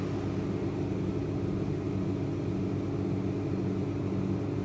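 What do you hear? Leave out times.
Rear-mounted Cummins ISBe 185 inline-six diesel of a Materfer BU1115LE city bus running steadily, heard from inside the passenger cabin as a low drone with a slight regular throb.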